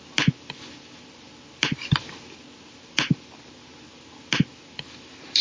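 Computer mouse clicking: about five sharp single clicks spaced a second or so apart, with faint room tone between.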